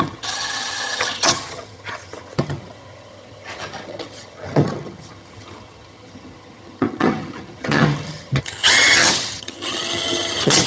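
Cordless impact driver running in short spurts, driving screws into a battery's sheet-metal casing: one spurt about half a second in and two back to back near the end. Sharp knocks between them as the metal lid panel is handled and set in place.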